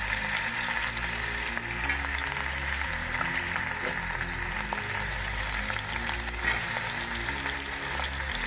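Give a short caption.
Raw beef chunks and bones sizzling in hot cooking oil in a metal pot, a steady frying hiss. A steel ladle stirring them adds a few light scrapes and clicks.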